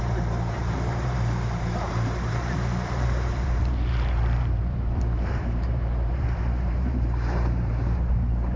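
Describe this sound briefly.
A small open motorboat under way: its engine hums steadily under the rush of water along the hull, with wind buffeting the microphone.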